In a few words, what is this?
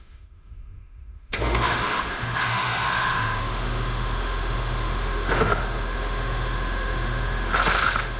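machine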